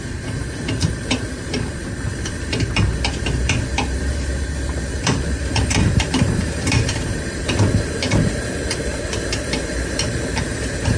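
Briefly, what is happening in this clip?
Vintage Preway P4521 camp stove's pressurized liquid-fuel burner just lit and warming up: the flame sputters with many irregular pops and clicks.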